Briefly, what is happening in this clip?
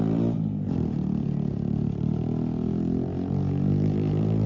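Vehicle engine at high revs.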